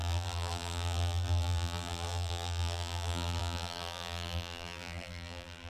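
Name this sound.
engine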